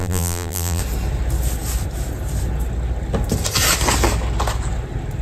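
Paper handling: a sticker pressed and rubbed down onto a planner page, then paper rustling and sliding about four seconds in, over a steady low hum.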